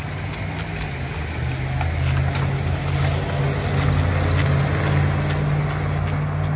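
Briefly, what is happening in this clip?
Chevrolet Silverado pickup's engine running as the truck pulls away: a low, steady drone that grows louder.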